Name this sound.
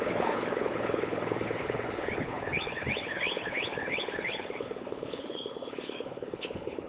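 siren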